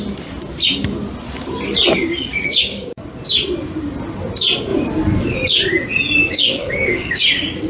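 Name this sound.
pigeon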